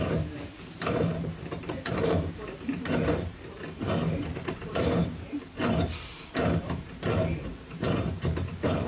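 Tongue-and-groove pliers gripping and turning a new steam radiator vent valve tight on its taped threads: a faint, repeated scraping and clicking of metal on metal, about one stroke a second, as the jaws bite, turn and reset.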